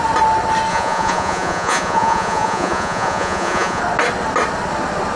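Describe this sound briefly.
Metal spatulas clinking and scraping on a flat iron griddle as pieces of grilled offal are turned: a handful of sharp strikes.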